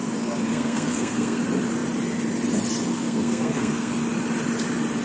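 Hot-air gun running steadily, its fan blowing with a low hum and a faint high whine, heating a phone's back cover to loosen the adhesive.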